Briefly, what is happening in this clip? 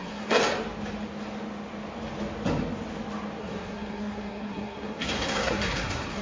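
Hands working a sheet-steel rocker panel repair section into place: scattered knocks and clanks of metal.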